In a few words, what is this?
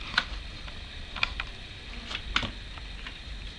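kitten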